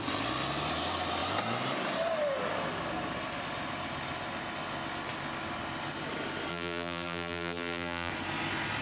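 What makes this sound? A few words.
engine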